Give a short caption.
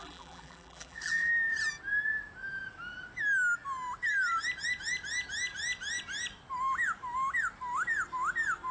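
Black-throated laughingthrush singing: runs of loud, clear whistled notes that slide downward, in bursts.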